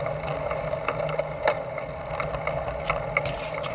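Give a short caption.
Bicycle riding at speed, heard from a handlebar-mounted camera: steady wind and road noise with frequent small clicks and rattles.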